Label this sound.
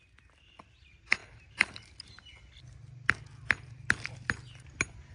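hammer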